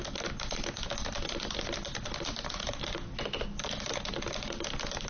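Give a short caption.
Realforce 86U keyboard in its stock case being typed on steadily across the letter keys: Topre switches with stock variable-weight rubber domes, unlubed housings and a steel plate.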